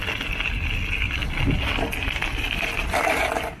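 Bicycle tyres rolling and crunching over a gravel path, a steady hiss with scattered small clicks, going quiet as the bike comes to a stop just before the end.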